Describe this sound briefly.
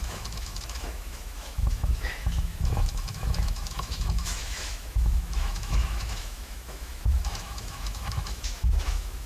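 Footsteps and handling noise from a handheld camera moving through an empty room, with dull low thumps throughout.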